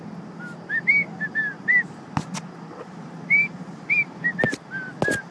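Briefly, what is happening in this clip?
A man whistling a wandering tune through pursed lips in short, sliding notes, in phrases with pauses between them.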